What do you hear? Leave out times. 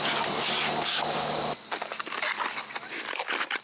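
Rustling of clothing and gear with a few small sharp clicks as a rifle is handled, over a faint steady background.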